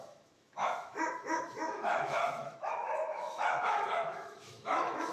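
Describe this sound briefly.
Several dogs barking together, in long overlapping spells with short pauses between them.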